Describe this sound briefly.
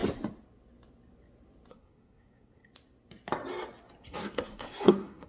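Unpacking noises: a cardboard box insert and paper manual rustling and scraping as hard plastic hair-dryer nozzle attachments are lifted out and set down on a table, in scattered bursts of handling with knocks and clatter.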